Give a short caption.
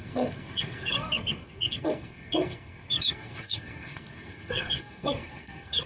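Small Aseel chicks peeping in a hand: many short, high chirps in quick succession.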